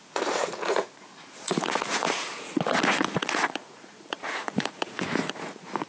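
Irregular crinkling and rustling of something being handled, in short crackly bursts with gaps between them.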